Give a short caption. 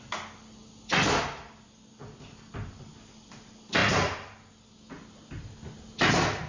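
Pneumatic nail gun firing nails into wooden window trim.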